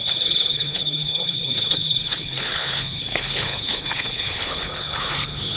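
Crickets trilling steadily in a continuous high, finely pulsing chirr, over a low steady hum. A few rustles and clicks come through midway.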